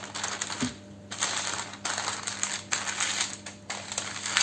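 Parchment paper rustling and brushing as a sheet is laid over a mound of biscuit dough and smoothed and pressed flat by hand, in a series of short sliding strokes.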